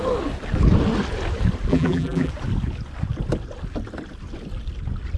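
Wind buffeting the microphone and water splashing around a small sailing trimaran under way, louder in the first couple of seconds and easing off later.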